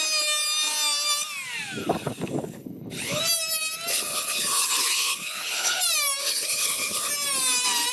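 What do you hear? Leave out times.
Handheld electric planer running with a high motor whine that sags in pitch as the blades bite into the wood and recovers between passes.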